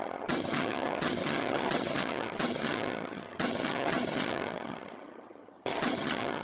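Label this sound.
rifle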